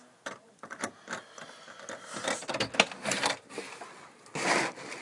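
Scattered light clicks and knocks, with a few short rustling noises in the second half.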